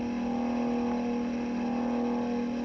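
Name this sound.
incubator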